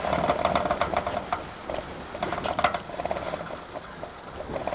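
Rapid mechanical rattling or clicking that comes in three bursts, each lasting about a second.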